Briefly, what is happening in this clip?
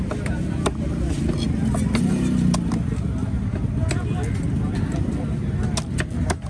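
Large fish-cutting knife chopping diamond trevally into chunks on a wooden chopping block.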